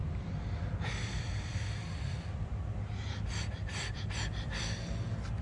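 A child blowing on a dandelion seed head: one longer breath out about half a second in, then a run of short sharp puffs, over a low steady rumble.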